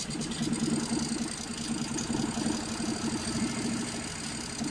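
BMW N43 four-cylinder petrol engine idling roughly and struggling to run, misfiring so that it runs on two cylinders only. The mechanic puts the misfire down to a probably failed injector-driver MOSFET transistor in the MSD80 engine ECU.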